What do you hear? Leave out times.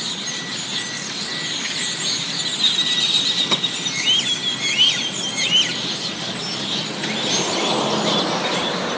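A large flock of small birds perched on overhead power lines, chirping all at once in a dense, unbroken chatter.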